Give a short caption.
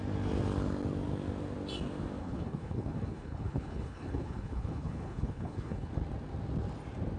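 Wind rushing over the microphone and road noise while riding along a city street in traffic.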